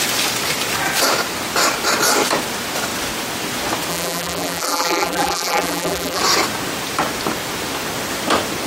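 An upset African pygmy hedgehog huffing and popping in short, sharp puffs while being handled, about seven of them, the loudest about five seconds in, with rustling of shredded paper bedding.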